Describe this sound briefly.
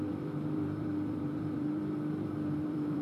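Electric train running along an elevated track, heard from inside a car with open windows.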